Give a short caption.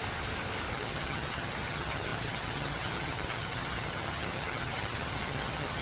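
Steady rain falling, an even hiss that keeps on without breaks.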